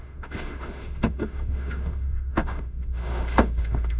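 A few sharp knocks, about three, the loudest near the end, over a steady low rumble.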